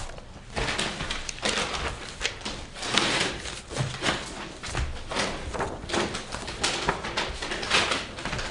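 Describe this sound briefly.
Paper documents and folders being handled and leafed through on a table: continuous irregular rustling of pages, with scattered knocks and thumps on the tabletop.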